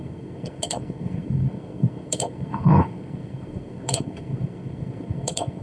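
Computer mouse button clicking four times, about one and a half seconds apart, each a quick press-and-release pair, as transactions are ticked off one by one. A short dull thump about two and a half seconds in is the loudest sound.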